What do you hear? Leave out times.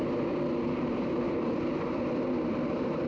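LNER InterCity 225 train, a Class 91 electric locomotive with its coaches, moving slowly along the platform. It makes a steady, loud hum with several held tones over a rumble.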